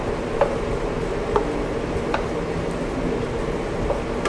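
Marinated chicken simmering in a thick sauce in a nonstick pan, bubbling steadily, while a wooden spatula stirs it, with several light knocks of the spatula against the pan.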